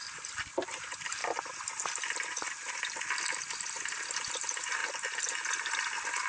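Kitchen tap running steadily while potatoes are rubbed clean by hand under the stream, with a few light knocks.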